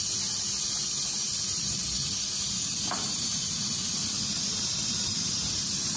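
Gas hob burner running on a high flame with a steady hiss and low rumble, heating a wok of sauce toward the boil. A short click about three seconds in as the burner knob is turned.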